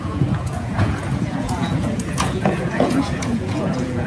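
A horse's hoofbeats on soft arena dirt as it lopes, a string of strikes with the sharpest about three seconds in, over a murmur of people talking.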